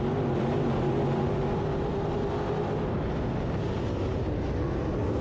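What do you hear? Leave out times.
IMCA Modified dirt-track race car's V8 engine running hard under racing load, heard from inside the cockpit. Its pitch rises and falls as the driver gets on and off the throttle through the corners.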